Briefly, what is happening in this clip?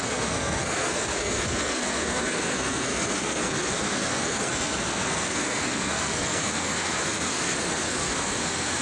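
Amicalola Falls, a waterfall, rushing steadily: a loud, even noise of falling water.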